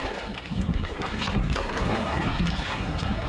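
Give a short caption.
Footsteps wading through shallow water over a stony river bed in flip-flops, with irregular splashes and sloshing at each step. Wind buffets the microphone.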